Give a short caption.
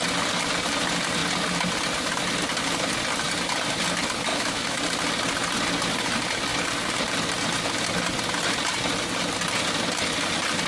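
Heavy rain shower falling steadily, a dense patter of countless drops striking wet roof surfaces, with a faint steady low hum underneath.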